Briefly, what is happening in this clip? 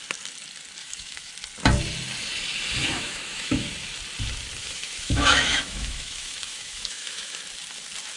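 Steak strips and peppers sizzling on a 22-inch Blackstone flat-top griddle.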